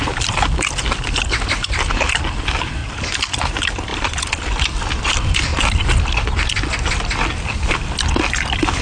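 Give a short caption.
Close-up chewing of chewy grilled pork intestines (makchang): many small wet clicks and smacks of mouths working on the food, over a steady low rumble.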